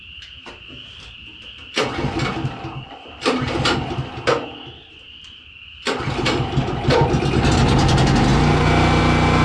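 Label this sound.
generator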